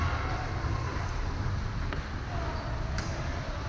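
Steady low rumble of background noise at a game, with faint distant voices and one sharp knock about three seconds in.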